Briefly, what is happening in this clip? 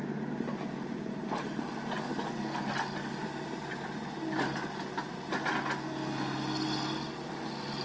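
Komatsu PC75UU mini excavator's diesel engine running steadily under load, with frequent clanks and scrapes as the bucket works soil and stones.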